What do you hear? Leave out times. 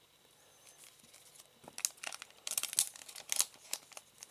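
Foil wrapper of a Pokémon card booster pack crinkling and crackling as it is handled and the cards are slid out.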